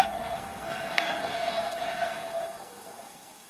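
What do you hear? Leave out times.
Wind rushing over an action camera's microphone as a rope jumper swings on the rope, with a whistling tone over the rush.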